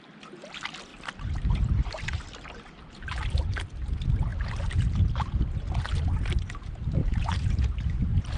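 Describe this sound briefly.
Canoe being paddled: irregular small splashes, drips and light knocks of the paddle in the water.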